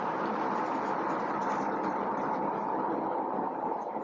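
A steady, even rushing noise that cuts in suddenly and holds level, with faint short scratches of a marker writing on a board over it.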